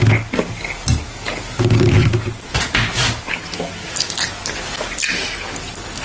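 Close-up mouth sounds of eating fufu and egusi soup with goat meat by hand: wet chewing, lip smacks and finger sucking, with a short low hum near two seconds in.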